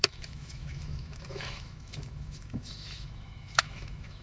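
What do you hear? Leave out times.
Rustling and sharp clicks from a bag and small objects being handled on a lap.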